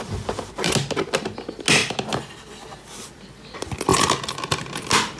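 A plastic Blu-ray case and disc being handled: the disc pushed onto the case's centre hub and the case shut, giving a series of sharp plastic clicks and clacks. The loudest comes about one and a half seconds in, with a brief squeak and more clacks in the last two seconds.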